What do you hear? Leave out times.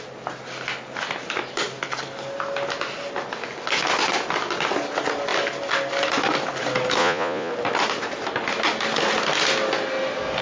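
Paper crackling and rustling as a folded instruction sheet is unfolded and handled.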